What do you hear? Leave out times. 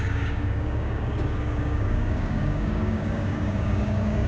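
Volvo A30C articulated hauler's diesel engine running steadily at idle.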